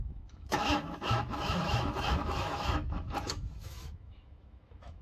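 Cortina's starter circuit jumped with a screwdriver across the solenoid terminals: a harsh grinding rasp starting about a second in and lasting about three seconds, as the weak starter tries to turn the 2.3 V6 over.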